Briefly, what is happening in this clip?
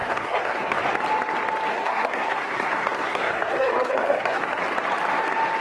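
Audience applauding, a dense, steady clapping.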